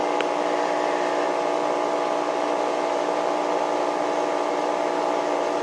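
Steady electrical hum of aquarium equipment, several steady tones over a faint hiss, with a faint click about half a second in.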